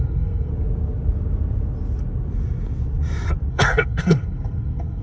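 A person clears their throat with two sharp bursts about four seconds in, over the steady low rumble inside a moving car's cabin.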